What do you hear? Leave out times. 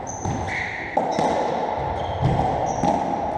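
Racketball rally on a squash court: the rubber ball struck by rackets and smacking off the walls and wooden floor, about a dozen sharp hits, each ringing in the court's echo.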